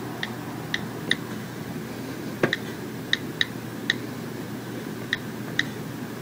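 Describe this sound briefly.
Key clicks from an iPod touch 4G's on-screen keyboard as a command is typed: about a dozen short, sharp ticks at an uneven typing pace.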